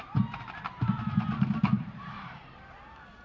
neoscenes: high school football game
AZ, USA